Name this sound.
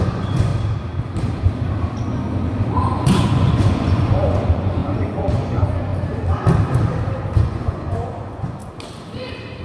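volleyball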